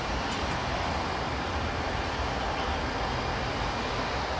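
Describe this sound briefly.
Steady low rumble of distant trains moving slowly through a rail yard, with no single event standing out.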